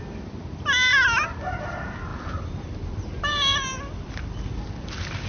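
A domestic cat meowing twice: short, high, wavering calls about half a second in and again near three and a half seconds in.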